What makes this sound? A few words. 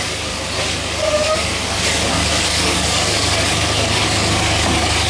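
steam locomotive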